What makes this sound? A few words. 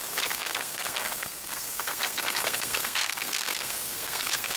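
gas torch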